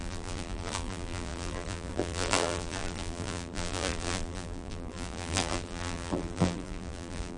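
Scattered light knocks and rustles from drawer parts of a flat-pack dresser being handled and fitted during assembly, the loudest a little under two and a half seconds in.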